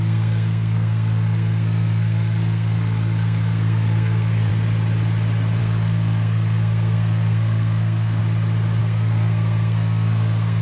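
Cessna 310Q's twin piston engines and propellers running steadily at a constant power setting, heard from inside the cabin as an even, low hum with no change in pitch.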